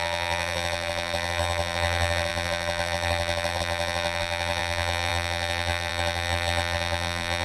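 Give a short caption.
Align 700E electric RC helicopter in flight, heard up close from a camera mounted on the helicopter: a steady high whine from the electric motor and drive gears over the rotor noise.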